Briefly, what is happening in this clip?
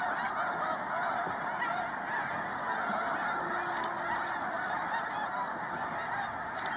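A huge flock of snow geese calling all together: a dense, unbroken din of overlapping honks.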